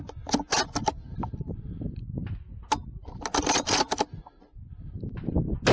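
Rifle and shooting gear being handled: bursts of sharp clicks, knocks and metallic rattles as the rifle is moved between positions. The bursts are loudest about a second in and around four seconds in, with one hard knock near the end.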